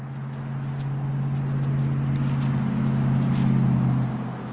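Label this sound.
motor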